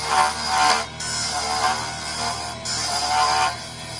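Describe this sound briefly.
Wood lathe switched on with a click and running.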